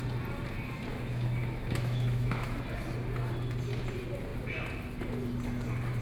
Jiaotong University Station, Shanghai - walking in the station
walking in the station, Binaural recording, Zoom H6+ Soundman OKM II